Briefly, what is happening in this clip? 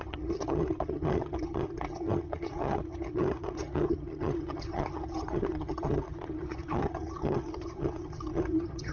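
Biting and chewing chunks of tinted ice: a dense, irregular run of sharp crunches over a steady low hum.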